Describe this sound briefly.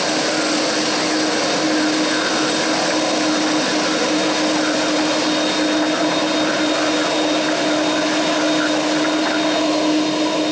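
Jet engines of a FedEx McDonnell Douglas MD-11 freighter running at taxi power as the trijet rolls along the runway. It makes a steady whine with a high whistle over a rushing roar.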